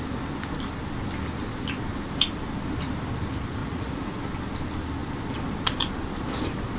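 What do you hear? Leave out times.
A hand mixing rice and chicken curry on a steel plate, with scattered small clicks.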